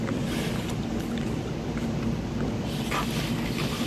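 Eating sounds: soft chewing and a few light clicks of a metal fork against plastic takeaway food containers, over a steady low background hum.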